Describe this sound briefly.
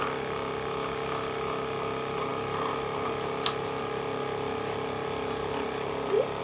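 Small electric cotton candy machine running, its motor spinning the heated sugar head with a steady hum.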